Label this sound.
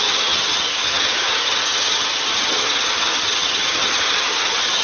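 hair dryer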